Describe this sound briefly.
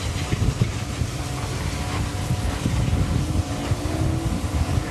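Pressure washer jet spraying water onto a car's body panels and wheels.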